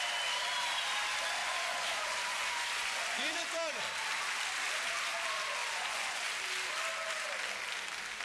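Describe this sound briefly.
A studio audience applauding steadily, with voices calling out and cheering over the clapping.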